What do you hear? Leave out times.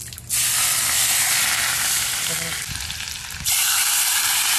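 Hot oil ladled onto marinated mutton in clay pots, sizzling in about five loud bursts that each start sharply and fade away.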